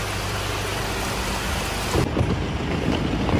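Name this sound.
vehicle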